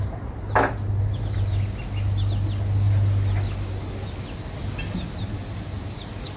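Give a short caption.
Young birds peeping.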